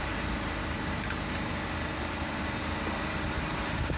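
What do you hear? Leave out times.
Polyurethane spray-foam robot rig running steadily: a constant mechanical hum and hiss with a thin steady whine over it.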